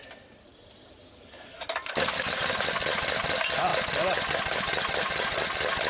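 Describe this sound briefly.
Small single-cylinder four-stroke engine being pull-started.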